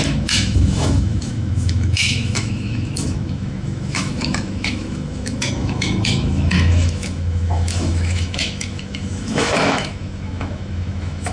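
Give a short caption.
Utility knife blade cutting and scraping around the plastic hull of a spent 12-gauge shotgun shell, trimming it flush with the brass head: faint, irregular scraping and small clicks, with a few sharper clicks scattered through.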